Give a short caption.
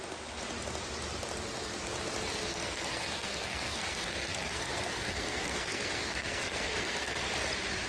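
HO scale model trains rolling past on sectional track.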